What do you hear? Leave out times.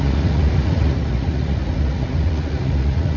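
Airbus A320 flight deck in flight on approach: a steady low rumble of airflow and engine noise.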